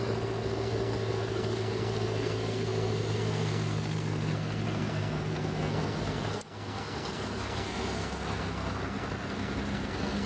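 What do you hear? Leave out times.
Farm tractor engines driving past one after another.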